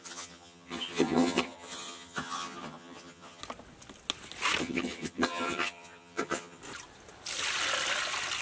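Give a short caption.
Metal pot and utensils clanking and ringing several times while boiled oxtail pieces are handled.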